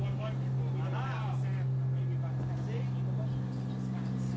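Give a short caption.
A dive boat's engine running with a loud, steady low hum, heard from inside the boat's cabin.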